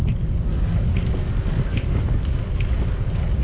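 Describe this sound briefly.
Wind buffeting a GoPro 10's microphone while riding a bike, a steady heavy low rumble.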